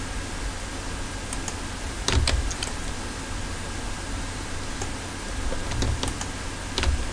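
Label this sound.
computer mouse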